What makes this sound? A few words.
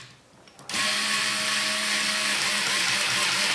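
electric screwdriver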